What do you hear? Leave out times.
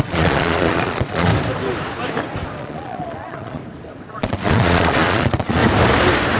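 Aerial firework shells bursting one after another, a dozen or more sharp bangs, some in quick pairs, each trailing off in a fading hiss as the stars burn out.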